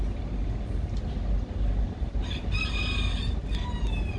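A rooster crowing once: a single call of about two seconds, starting about halfway through and falling away at the end, over a steady low rumble.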